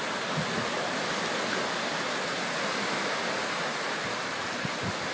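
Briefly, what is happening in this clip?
Small waves breaking and washing onto a sandy beach, mixed with wind rushing over the microphone, at a steady level.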